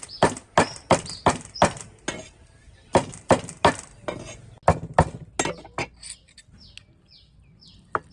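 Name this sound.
cleaver chopping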